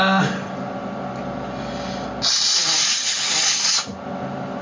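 Air blown hard through a laptop heatsink's fan vent to clear out dust and fluff. It makes a single hiss about a second and a half long, starting halfway through.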